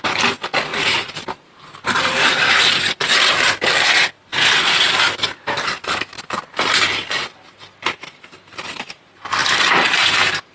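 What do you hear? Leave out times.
Crumpled sheets of notebook paper crinkling and rustling as they are unwrapped by hand, in short bursts with brief pauses.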